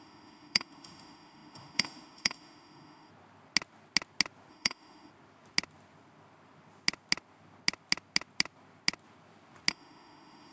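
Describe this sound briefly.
Computer mouse clicking: sharp single clicks at irregular intervals, about seventeen in all, some coming in quick runs of two to four, over a faint steady hiss.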